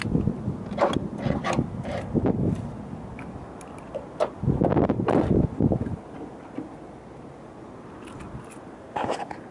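Handling noises of someone climbing out of a pickup truck: a run of clicks and knocks, with a louder cluster of knocks about four and a half seconds in, then quieter.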